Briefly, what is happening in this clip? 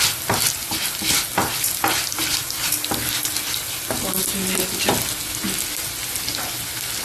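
Wooden spoon stirring dry rice and melting butter in a pot on the stove.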